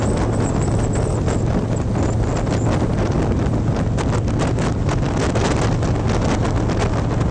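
Wind buffeting the microphone on a moving motorcycle at road speed, over the steady low drone of the engine.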